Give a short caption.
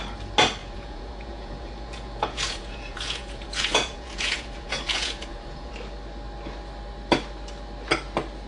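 Forks and spoons clinking against plates and ceramic bowls as people eat: scattered sharp clinks, some in quick clusters of several.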